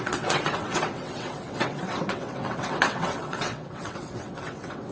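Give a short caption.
A bag crinkling and rustling in rapid, irregular crackles as it is folded and pressed flat by hand.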